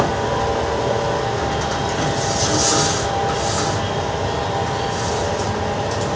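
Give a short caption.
A steady mechanical hum of running room equipment.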